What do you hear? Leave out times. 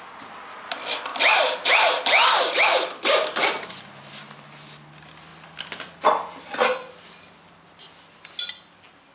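Corded handheld power tool cutting into a pressure-treated pine bench board, run in short bursts.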